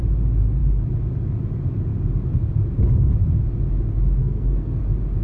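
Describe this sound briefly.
Car driving along a road: a steady low rumble of tyres and engine.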